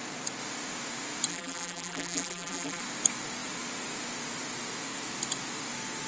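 Computer mouse clicks over a faint steady hiss: single clicks roughly a second apart, the loudest about halfway through, then two quick pairs near the end.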